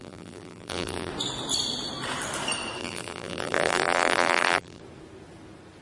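Table tennis ball clicking off the bats and table in a rally, a few sharp hits about a second apart, in a large echoing hall. Louder stretches of rushing noise from the hall come and go, the loudest near the end of the rally.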